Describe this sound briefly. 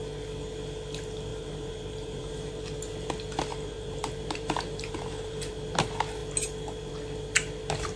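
Metal fork clicking and scraping against a plate while eating, in scattered taps. A steady low hum runs underneath.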